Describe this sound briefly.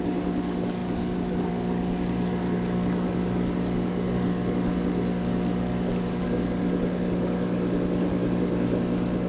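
Aquarium air pump and bubbling air-driven filters: a steady hum over a hiss.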